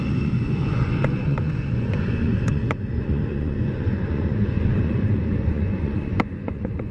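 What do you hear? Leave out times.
Bombardier Challenger business jet's twin rear-mounted turbofans at takeoff power.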